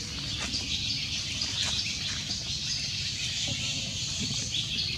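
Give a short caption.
Outdoor nature ambience: steady high-pitched insect buzzing with brief bird chirps over it.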